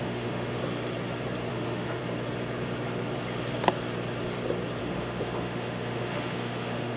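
Steady electrical hum of aquarium equipment, a pump or filter, under a faint trickle of water, with one sharp click about three and a half seconds in.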